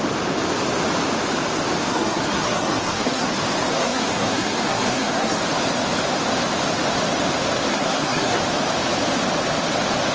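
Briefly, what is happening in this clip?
Waterfall and river rapids rushing steadily over rocks.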